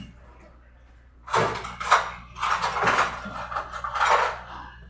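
Rummaging sounds: a few short scrapes and rustles from about one and a half seconds in until near the end, over a steady low hum.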